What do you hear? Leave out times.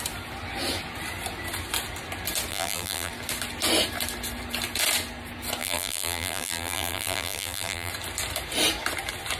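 Scattered small clicks and taps of a plastic Razer Zephyr face mask and its filters being handled and fitted, with a few sharper clicks, over a faint steady hum.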